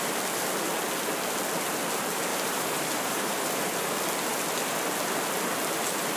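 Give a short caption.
Steady heavy rain: an even, unchanging hiss.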